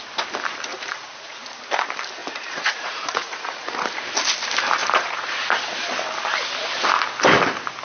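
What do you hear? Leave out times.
Scattered crunching steps on gravel as a golden retriever and cats move about.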